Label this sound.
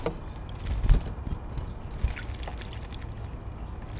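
bird bath splashing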